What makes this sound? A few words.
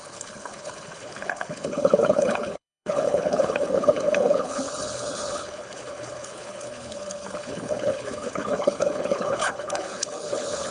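scuba bubbles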